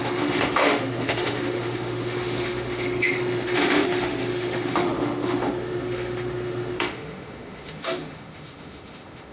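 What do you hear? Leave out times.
Benchtop drill press running steadily while drilling holes through wood blocks, with a few sharp clanks from the work and the table.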